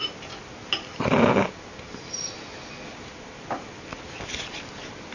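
A German shorthaired pointer begging at a table gives one short, noisy huff through its nose about a second in, with a few faint clicks around it.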